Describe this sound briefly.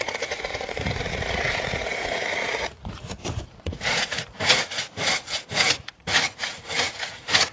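Foam gun dispensing expanding foam sealant into the seams between foam deck panels in hissing spells, broken up by runs of quick scratchy rubbing and scraping strokes.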